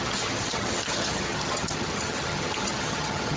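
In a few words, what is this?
clicks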